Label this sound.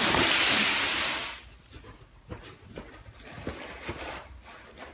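paper rustling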